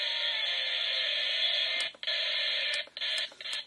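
Static hiss from a Lalaloopsy toy alarm clock radio's small, tinny speaker while it is tuned between stations, with a sharp click about two seconds in. The hiss breaks up into short bursts in the last second.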